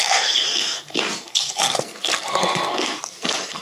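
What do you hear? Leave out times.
Mukbang eating sounds: broth slurped from a stainless steel bowl and food chewed, with chopsticks and spoons clicking against steel bowls.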